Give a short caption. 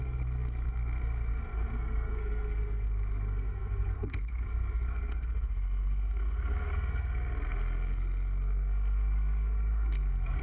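Motorcycle engine running as the bike rides along, heard from on the bike, with a steady low rumble.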